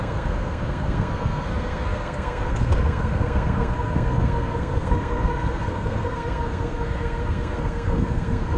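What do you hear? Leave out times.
Riding noise of a RadMini fat-tyre electric bike on a dirt road: wind rumbling on the microphone and tyre noise, with a steady whine.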